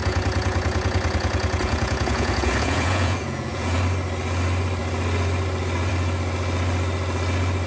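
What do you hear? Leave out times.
Large diesel engine running just after a cold start, a steady deep running note.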